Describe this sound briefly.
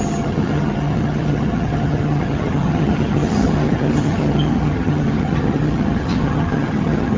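Seoul Subway Line 3 train running at speed over a river bridge, heard from inside the carriage: a steady, even rumble of wheels on track.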